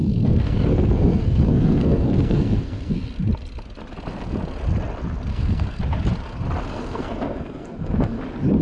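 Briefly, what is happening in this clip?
Scott Spark mountain bike running fast down a dirt singletrack: wind rushing over the GoPro microphone and tyres rolling on packed dirt, with scattered sharp rattles from the bike.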